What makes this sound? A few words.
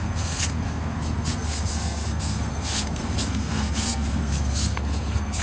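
cloth wiping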